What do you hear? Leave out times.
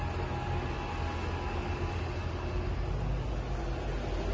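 Busy street traffic with a steady low engine rumble from London double-decker buses running close by.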